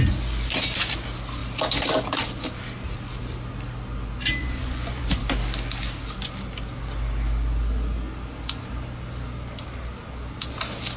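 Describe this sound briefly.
Scattered light clicks, taps and small metallic clinks of a computer mouse being handled while new mouse feet are pressed on with tweezers over a stainless-steel plate, over a steady low hum.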